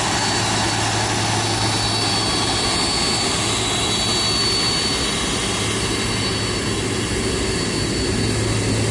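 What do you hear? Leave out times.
Boeing 747-400 freighter's jet engines running steadily at taxi power, a high steady whine over a constant low rumble and roar.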